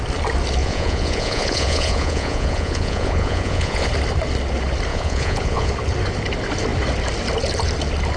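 Water sloshing and splashing around a kayak as it is paddled through light chop, with scattered small splashes and an uneven low rumble underneath.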